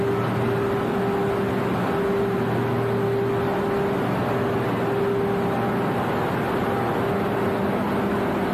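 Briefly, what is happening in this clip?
Ship's engine-room machinery running: a loud, steady drone with a low hum and a higher steady tone over an even hiss.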